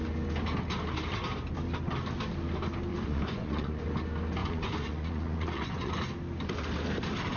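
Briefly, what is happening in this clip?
Loud, continuous metal clanking and clattering: dense irregular knocks over a steady low hum.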